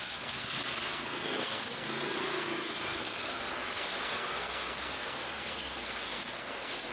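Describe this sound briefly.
Plastic bags rustling and crinkling as food is scooped into a clear bag and the bags are handled, with short crackles throughout. Under it runs a steady street background of traffic hum and occasional voices.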